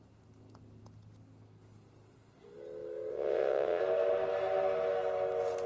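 Steam locomotive whistle sounding one long chime blast of several notes together, swelling in about halfway through over a faint low hum.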